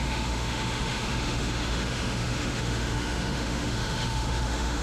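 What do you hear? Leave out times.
Water rushing with a steady hiss through cooling-tower copper piping as a valve is slowly opened, over a steady low hum.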